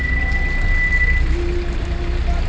Florac, Place Boyer
The fountain, a truck passing by.